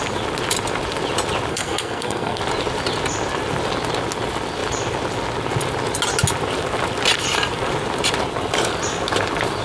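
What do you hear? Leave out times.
Wood fire crackling under a cooking pot: scattered sharp snaps over a steady hiss.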